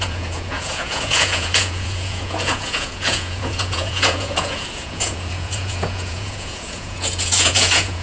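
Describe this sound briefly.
Card stock being peeled off a sticky cutting mat: scattered light clicks and rustles.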